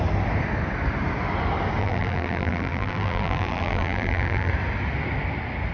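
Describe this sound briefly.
Road traffic: a car passing on the road.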